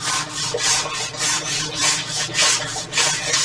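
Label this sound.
iron on paper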